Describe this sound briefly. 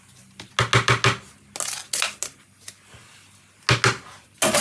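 Clusters of short clicks and taps from seasoning packets and containers being handled over the dish.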